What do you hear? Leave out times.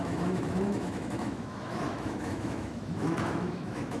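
A high-performance supercar engine revved over and over, its pitch climbing and falling with each blip of the throttle, with crowd voices underneath.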